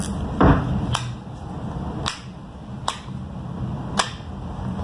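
A hard plastic fishing crankbait being handled, giving five sharp clicks spread a second or so apart; the first is a louder knock.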